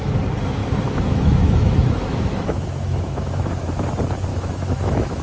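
Outboard motor on a small aluminium dinghy running at speed: a steady low drone, with wind noise on the microphone.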